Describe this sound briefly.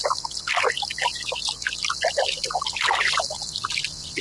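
Small waves lapping against the plastic hull of a drifting kayak: irregular little splashes, drips and gurgles, with no steady rhythm.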